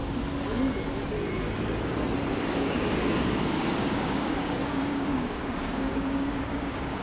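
Steady city street traffic noise, with a low tone that holds and shifts in pitch now and then.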